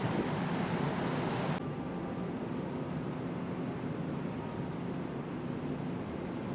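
Steady low drone of a large car ferry's engines and machinery under open-deck wind noise as the ship casts off. The hiss drops abruptly about one and a half seconds in, leaving the drone with a faint thin whine.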